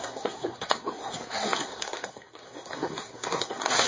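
Corrugated cardboard shipping box being opened by hand: flaps scraping and rustling, with irregular taps and knocks. The rustling grows denser near the end.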